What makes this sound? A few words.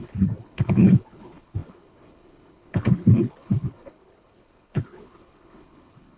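computer mouse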